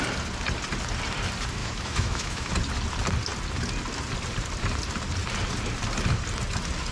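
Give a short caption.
Steady hiss of light rain falling on the van and around it, with scattered faint clicks of gloved hands working on the hoses in the engine bay.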